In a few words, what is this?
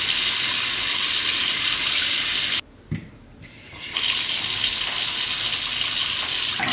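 water tap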